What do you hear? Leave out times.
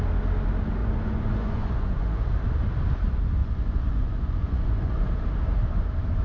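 Steady low rumble of a car driving: road and engine noise.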